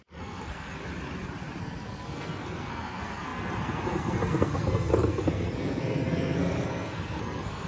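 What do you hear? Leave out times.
City road traffic: cars driving past.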